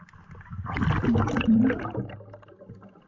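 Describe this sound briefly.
Underwater audio.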